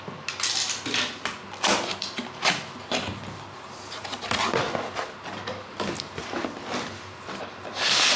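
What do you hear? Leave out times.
A cardboard shipping box being opened by hand.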